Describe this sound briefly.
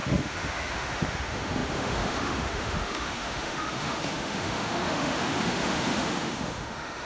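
Ocean surf breaking and washing up the shore as a steady rushing.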